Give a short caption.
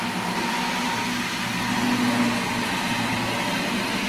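Model train running on the layout's track.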